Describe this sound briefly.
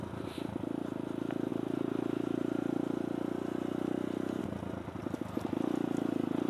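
Kawasaki D-Tracker 150 SE's single-cylinder four-stroke engine running under way, heard from the rider's position. Its note rises and falls several times as the throttle is opened and closed.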